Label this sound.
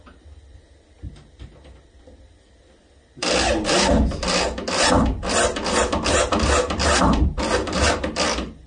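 power drill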